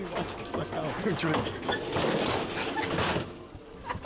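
Young men laughing hard, in breathy bursts with the loudest peaks about two and three seconds in, dying down near the end.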